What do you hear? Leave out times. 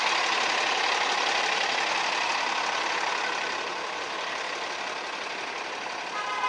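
A city bus passes close by.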